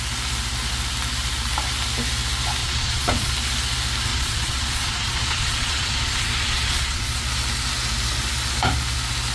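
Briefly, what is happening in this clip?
Chopped raw bacon frying in a nonstick pan, a steady sizzle that grows a little louder as it gets going. A metal slotted spoon stirs it, clicking against the pan a few times.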